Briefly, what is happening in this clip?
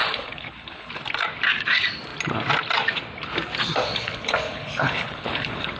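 Light, irregular metallic clicks and taps of a wrench and other hand tools on the engine as the alternator's bolts are worked loose.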